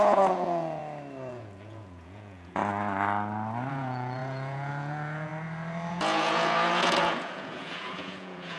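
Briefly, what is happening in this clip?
Rally car engines revving hard on a stage, several cars in turn. The pitch climbs through each gear and drops at the shifts and when lifting off, with abrupt changes from one car to the next.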